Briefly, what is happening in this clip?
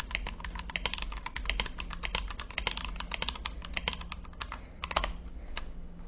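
Fast touch-typing on a Tofu 60 mechanical keyboard with a brass plate and lubed, filmed Everglide Dark Jade tactile switches under PBT OEM-profile keycaps: dense runs of key clacks broken by a few short pauses.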